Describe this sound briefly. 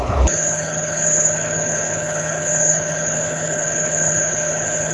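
Steady electrical hum with a thin, high whine above it, the kind of noise on a surveillance recording's sound track.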